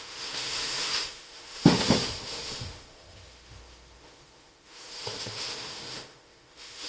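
Thin black plastic bags rustling and crinkling as hands move them about in a cardboard box, with one sudden thump about one and a half seconds in.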